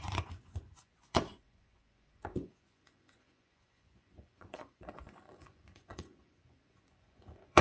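Small steel parts of a pencil sharpener's three-jaw chuck clicking and tapping against each other as they are fitted together by hand. A sharp click at the start and another near the end, with lighter clicks and faint scrapes between.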